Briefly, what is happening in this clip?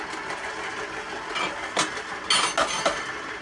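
Stand mixer motor running steadily as it beats a powdery bath bomb mixture of baking soda and citric acid.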